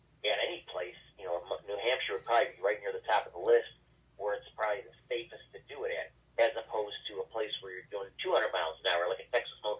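Speech only: a man talking steadily, his voice thin and narrow like audio over a telephone line.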